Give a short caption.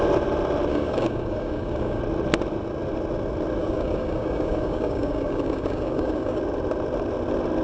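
Motorcycle engine running while riding, its note rising and falling with the throttle through the bends, over a rush of road and wind noise.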